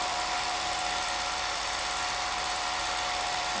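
Home movie projector running with a steady mechanical whir and a constant tone through it. It is running with its film loop lost, which the operator fears could make the film break.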